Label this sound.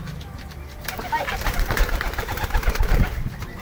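pigeon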